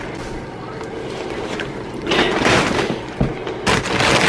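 Plastic mailing bag rustling and crinkling as a package is opened and a sweatshirt pulled out, starting about two seconds in, with a single sharp click in the middle of it.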